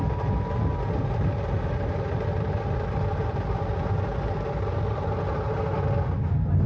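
Dhol-tasha ensemble of many big barrel drums and tashas playing a fast, dense continuous roll, heard as a steady rumbling wall of drumming.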